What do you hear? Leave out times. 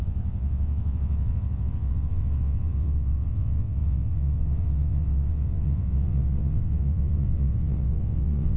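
Motorcycle engine running while riding, under a heavy rumble of wind on the microphone.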